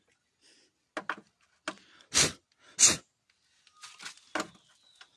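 Light clicks and knocks of hands and tools working at the engine while the spark plug is fitted, with two short loud scraping rasps near the middle.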